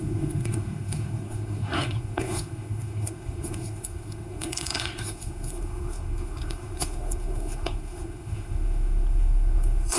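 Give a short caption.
Putty slime being worked into store-bought slime by hand: slime squished and stretched with soft swishes and squelches, and many little crackling pops of trapped air.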